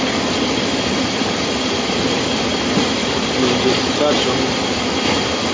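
A 2000 Dodge Ram 1500 pickup's engine idling steadily with the hood open, its alternator charging the battery at about 15 volts.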